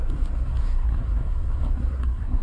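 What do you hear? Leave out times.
Car engine heard from inside the cabin, driving slowly in a low gear.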